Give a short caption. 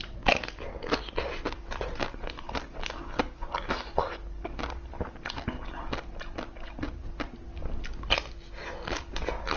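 Close-miked biting and chewing of a chocolate-coated ice cream bar, the shell crunching and crackling in many sharp snaps. A faint steady hum runs underneath.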